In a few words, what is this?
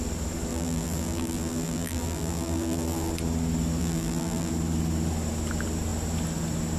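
engine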